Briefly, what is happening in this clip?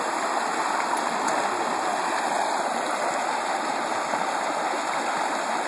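Shallow water rushing and gurgling steadily over a line of rocks where a lake spills out into a stream.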